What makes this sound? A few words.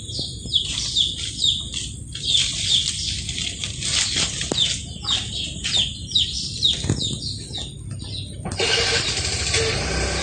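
bird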